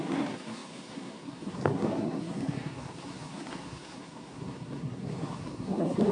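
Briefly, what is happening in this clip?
Snowboard sliding and scraping over packed snow, with wind rushing on the microphone.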